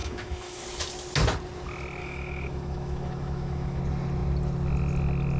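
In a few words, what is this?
frog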